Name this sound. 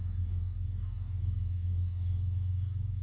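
freight train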